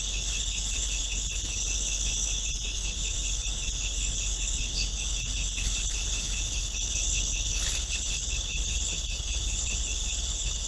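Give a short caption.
Steady high-pitched chorus of night insects such as crickets, several overlapping trills at once, over a low steady hum.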